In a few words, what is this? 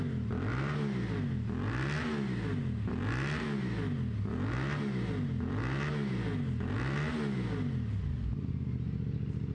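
motorcycle exhaust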